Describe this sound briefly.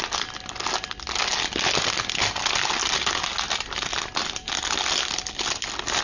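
Plastic snack packaging crinkling as it is handled: a large outer pack and a strip of small plastic candy pouches.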